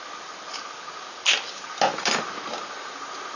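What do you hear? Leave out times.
A thin wooden lath being cut with scissors: sharp cracking snips of splitting wood.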